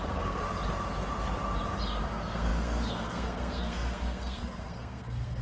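Diesel multiple unit pulling away, a low rumble with a steady whine from its engine and transmission that fades as it draws off, while a bird chirps over and over. Near the end a lower hum comes in.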